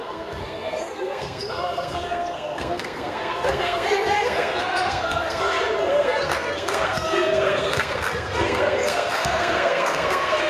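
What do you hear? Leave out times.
Basketball game on a wooden gym floor: the ball bouncing and players' shoes knocking on the court, with many voices calling and shouting, echoing in the large hall.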